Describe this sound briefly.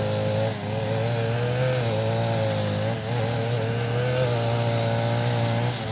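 Backpack brush cutter running with a metal blade, its engine pitch wavering up and down as it cuts through thick grass.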